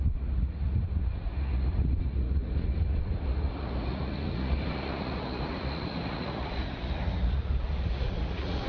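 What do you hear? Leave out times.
Airbus A400M Atlas's four turboprop engines and eight-bladed propellers droning as the aircraft passes low overhead with gear down.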